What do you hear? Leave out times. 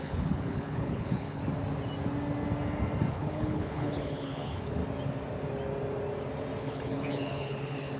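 ParkZone Visionaire RC plane's electric motor and propeller humming faintly overhead, its pitch drifting up and down slightly with the throttle.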